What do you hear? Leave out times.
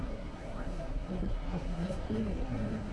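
Cabin sound of a London Underground Central line 1992 Stock train under way, with the rumble and clatter of the wheels on the track.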